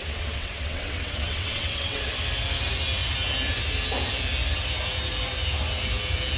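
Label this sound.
hiss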